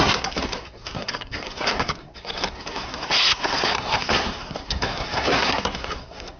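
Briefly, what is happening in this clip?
Carded die-cast toy cars and blister-packed keychains being rummaged through by hand in a plastic bin: irregular crinkling and clacking of plastic blisters and cardboard backing cards.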